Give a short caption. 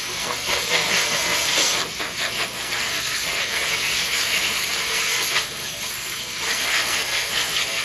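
Pet grooming blow dryer blowing air over a wet dog's coat.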